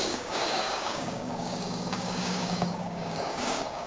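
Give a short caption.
Kitten hissing defensively at a dog.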